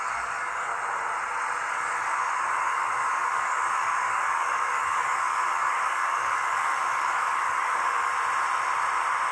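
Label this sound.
model train motor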